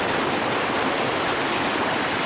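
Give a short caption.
Fast mountain creek rushing over rocks: a steady, unbroken whitewater rush.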